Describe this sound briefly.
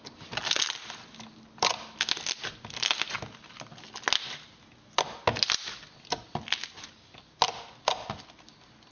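Clicky slime being poked and squished by hand, giving irregular sharp bubble pops and clicks, sometimes in quick clusters.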